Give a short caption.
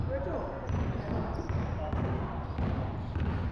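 Game sounds of an indoor basketball game in a large echoing gym: a basketball bouncing and knocking on the hardwood court, short sneaker squeaks, and players calling out.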